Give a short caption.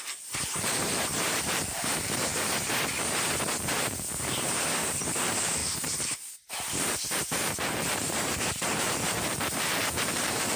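Compressed-air blow gun blasting dust and sawdust off a chainsaw: a loud, steady hiss, let off briefly a few times.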